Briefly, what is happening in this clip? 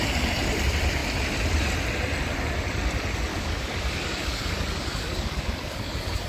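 Wet street ambience.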